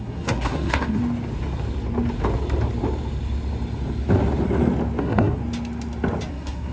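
Peterbilt New Way rear-loading garbage truck running with a steady low drone while recycling carts are tipped into its hopper: plastic carts knock against the hopper edge, and recyclables clatter in. The clatter is loudest about four to five and a half seconds in.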